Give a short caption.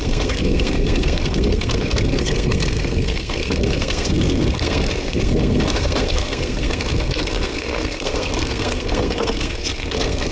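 Mountain bike riding down a rough, steep trail: tyres rumbling over stones and the bike rattling with many small knocks, mixed with wind buffeting the microphone.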